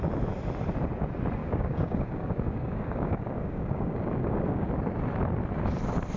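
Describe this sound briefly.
A Yamaha motorbike being ridden along a road, its engine running under a heavy rumble of wind on the microphone.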